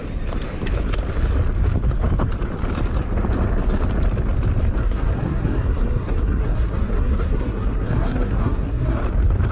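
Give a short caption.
Wind buffeting the microphone of a handlebar-mounted camera on a mountain bike being ridden over a loose, stony trail, mixed with tyres crunching on gravel and the bike rattling.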